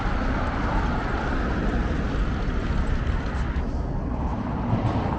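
Steady outdoor city background noise: a continuous low rumble with a fainter hiss above it, with no single distinct event standing out.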